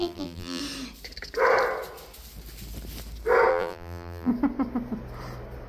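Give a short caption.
A dog barking.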